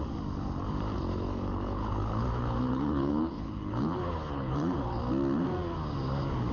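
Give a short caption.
Kawasaki KX450 motocross bike's four-stroke single-cylinder engine being ridden hard, its pitch climbing and dropping again and again as the throttle is opened and closed through the laps.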